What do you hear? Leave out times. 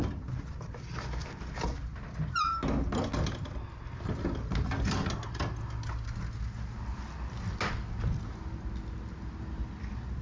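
Irregular knocks, clunks and rattles of lawn equipment being handled and hung on metal wall racks inside an enclosed trailer: a tool set into a rack and a backpack leaf blower hung on its hook.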